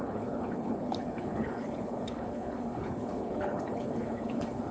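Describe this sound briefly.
A steady low drone with two faint held tones in it, and scattered small clicks and ticks over the top.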